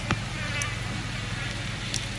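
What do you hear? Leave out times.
Flies buzzing faintly and steadily.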